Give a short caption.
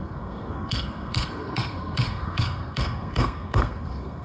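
Hammer striking a metal ground spike, driving it into lawn soil.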